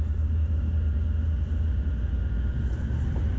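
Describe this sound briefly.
Tokaido Shinkansen train running, heard inside the passenger car.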